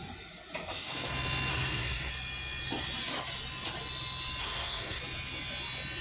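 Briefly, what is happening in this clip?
P36-class steam locomotive standing under steam.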